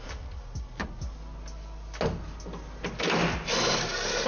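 Light clicks and taps of a plastic cap being worked off a rear-wing mounting post, then about three seconds in a loud knock followed by a cordless ratchet buzzing as it spins loose the wing's mounting nut.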